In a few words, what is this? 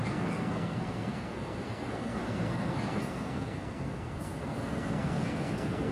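commuter train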